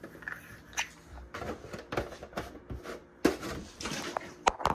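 Irregular knocks, clicks and rustling of objects being handled on a kitchen counter, with a quick cluster of sharper clicks near the end.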